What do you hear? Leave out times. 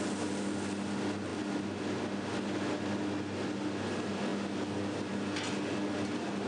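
Steady loud industrial hum of a steel mill's ladle furnace area.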